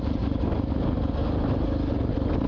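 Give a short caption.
Honda XR650R single-cylinder four-stroke dirt bike engine running steadily under way.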